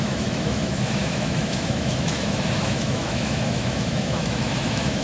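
Steady low rumble inside a bus cabin, the engine running.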